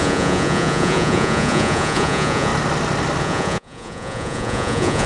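Motor vehicle engine running steadily with road noise. The sound cuts out abruptly about four seconds in and then fades back up.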